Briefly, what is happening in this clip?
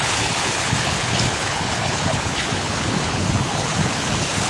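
Wind buffeting the microphone in uneven gusts, over the steady wash of small waves breaking at the shoreline.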